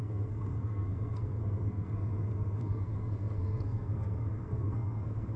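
Steady low hum of a Chinese diesel parking heater during start-up, with a few faint, irregular ticks from its quiet aftermarket fuel dosing pump, which can barely be heard.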